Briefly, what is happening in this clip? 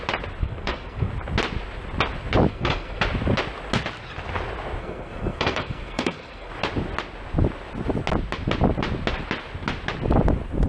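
Aerial fireworks shells bursting in quick, irregular succession.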